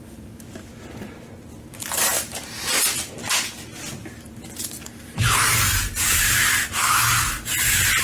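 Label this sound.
card box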